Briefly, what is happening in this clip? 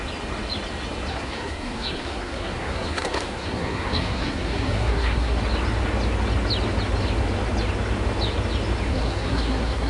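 Small birds chirping on and off over faint outdoor background.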